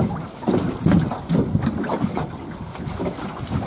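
Wind buffeting the microphone, with choppy water sounds around a small boat.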